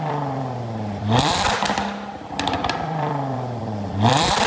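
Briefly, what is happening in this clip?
Jaguar F-Pace's 3.0-litre supercharged V6 breathing through an Fi Exhaust valvetronic exhaust system, free-revved while standing.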